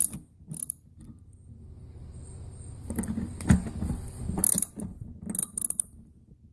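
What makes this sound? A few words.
ratchet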